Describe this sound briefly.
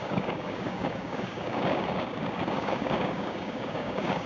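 Wind buffeting the microphone of a camera on a moving road bicycle at riding speed: a loud, unsteady rushing rumble.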